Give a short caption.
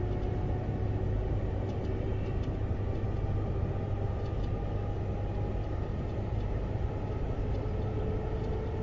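DC traction motors of an older Luxembourg electric train accelerating: a motor whine rises slowly and steadily in pitch over a constant low hum.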